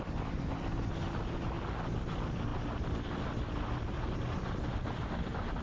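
Heavy wind rush buffeting the microphone of a motorcycle cruising at around 50 mph, with the Vitacci XMT 250's engine running underneath as a faint steady drone.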